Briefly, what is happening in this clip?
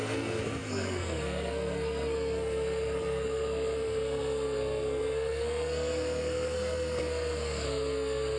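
Burnout car's engine revved hard during a burnout, its tyres spinning in thick smoke.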